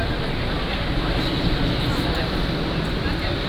橋仔村, Beigan Township - Small fishing village
Small port, Sound of the waves, tourists
馬祖列島 (Lienchiang), 福建省 (Fujian), Mainland - Taiwan Border, 13 October 2014